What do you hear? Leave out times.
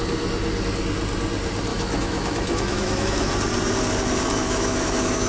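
Electric stand mixer running steadily.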